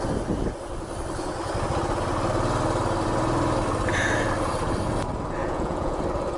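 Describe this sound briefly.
Motorcycle running on the road.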